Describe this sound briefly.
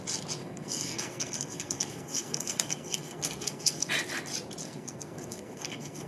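Raccoon crunching and handling a potato chip.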